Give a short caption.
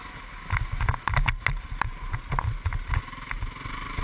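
Off-road motorbike running along a rough trail, its engine muffled, with frequent knocks and bumps.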